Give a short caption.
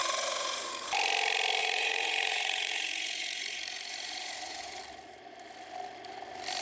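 A lathe chisel cutting the face of a spinning Korean walnut plate blank on a wood lathe: a steady hissing scrape of steel on wood, easing off and coming back several times as the cuts pause and restart.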